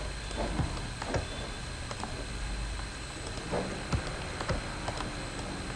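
A handful of faint clicks from a computer mouse and keyboard, the sharpest about half a second in and around three and a half to four and a half seconds in, over a low steady hum.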